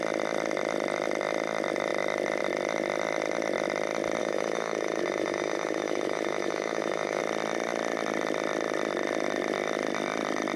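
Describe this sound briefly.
C.F. Lee-modified K&B .61 two-stroke glow model airplane engine running steadily at an even pitch on a test stand, turning a wooden propeller, during a test run after an overhaul.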